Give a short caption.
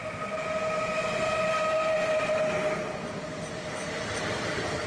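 Koleje Śląskie EN76 electric multiple unit (Pesa Elf) running through the station at speed without stopping.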